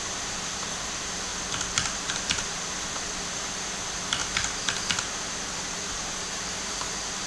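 Computer keyboard keystrokes: two short bursts of a few key taps as port numbers are typed in, over a steady background hiss.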